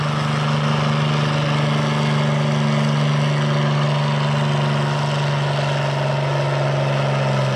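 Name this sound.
tractor engine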